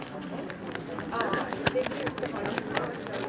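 Indistinct voices of people talking in a busy waiting hall, with scattered sharp clicks and footsteps.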